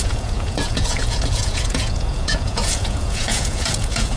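Eggs and sliced pork sausage frying in oil in a pan, with a steady sizzle while a utensil stirs and scrapes, knocking sharply against the pan about half a dozen times.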